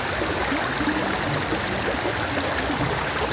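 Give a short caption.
Shallow river flowing steadily over and around rocks, a constant rushing of water.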